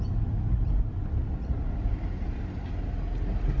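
Car engine and tyre rumble heard from inside the cabin as the car rolls slowly forward, a steady low drone.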